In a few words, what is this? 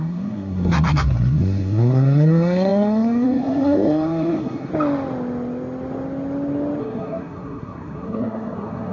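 car exhaust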